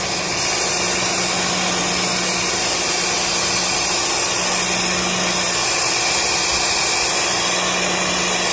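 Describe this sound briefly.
Pressure washer running steadily, its jet hissing against a canoe hull as it cleans off dirt, with a steady motor hum underneath.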